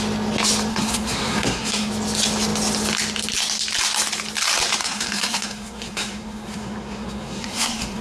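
A foil trading-card pack wrapper being torn open and crinkled in the hands: a run of crackling clicks, busiest about two and a half to four and a half seconds in. After that comes the softer rustle and tick of the cards being handled.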